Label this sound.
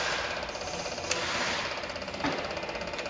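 fuel lines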